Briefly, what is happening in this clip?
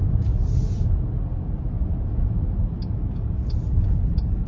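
Steady low rumble of road and engine noise inside a moving car's cabin.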